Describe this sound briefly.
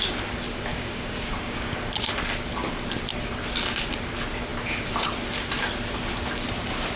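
Beagle gnawing on a bone: faint, irregular clicks and scrapes of teeth.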